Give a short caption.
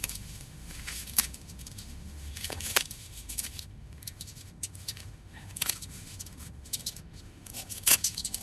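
Hands stripping leaves and twigs off a potted mogra (Arabian jasmine) plant: rustling with sharp, irregular snaps as stems are plucked and broken.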